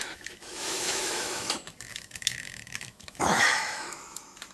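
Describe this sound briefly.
Small clicks and rubbing of a tripod head as a quick-release camera clamp is twisted tight onto it by hand.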